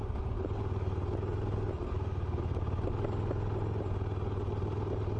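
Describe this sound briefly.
Ducati motorcycle engine running at a steady low speed as the bike rolls along a gravel track, with light clatter from the ride.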